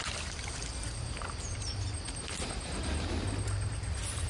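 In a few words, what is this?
fish splash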